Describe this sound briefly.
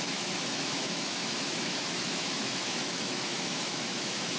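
Stainless-steel bubble washing machine for dates running: a steady rush of air-churned water and nozzle spray, with a faint steady whine beneath.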